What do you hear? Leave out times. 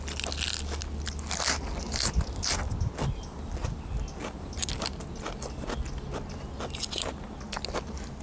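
Close-miked eating: chewing and crunching a meal of blanched blood cockles and fresh raw vegetables, with many short sharp clicks and scrapes over a low steady hum.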